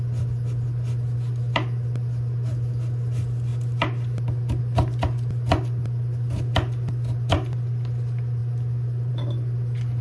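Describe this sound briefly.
Food preparation.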